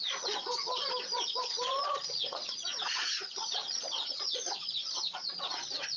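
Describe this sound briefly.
Farmyard chickens clucking and calling, over a steady chorus of quick, high, falling chirps.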